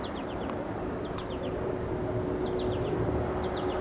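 Steady outdoor background noise with a low, even hum. Over it a bird repeats a short phrase of three or four quick, falling chirps, about once every second or so.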